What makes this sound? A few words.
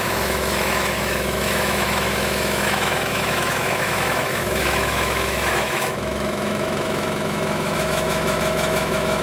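sandpaper, scroll saw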